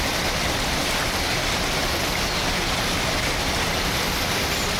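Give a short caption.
Small forest stream running steadily, an even rushing of water.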